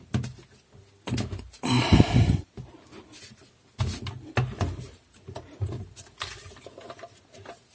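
Hand-handling of a barrel-type P30-11 rotary hammer being taken apart: scattered clicks and knocks of its plastic and metal housing parts, with two short rubbing or scraping sounds, about one and a half seconds in and near the end.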